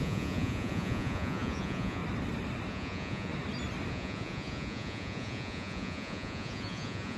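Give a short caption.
Low surf breaking and washing up a sandy beach.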